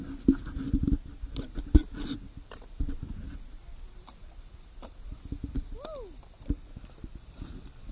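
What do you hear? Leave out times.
Footsteps crunching and scraping over loose rocks and rubble.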